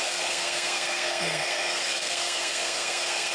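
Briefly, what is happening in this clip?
Handheld iTeraCare terahertz wand running steadily, its built-in fan giving a continuous whir with one constant low hum beneath it.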